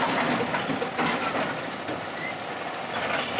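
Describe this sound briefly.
Heil Durapack 7000 automated side-loading garbage truck working at the curb: its diesel engine running and revving for the hydraulic gripper arm as it reaches out, grabs and lifts a cart, with sharp air-brake hisses in between.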